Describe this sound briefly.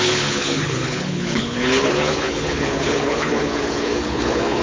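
Speedway motorcycles racing, their 500cc single-cylinder methanol engines running hard.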